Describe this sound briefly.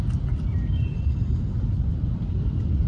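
Outdoor ambience: a low, steady background rumble.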